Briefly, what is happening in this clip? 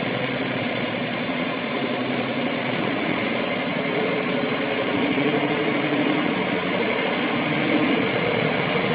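Double-shaft paddle mixer running at low speed, its stainless paddles churning dry powder, with a steady whirring machine noise and a constant thin high whine.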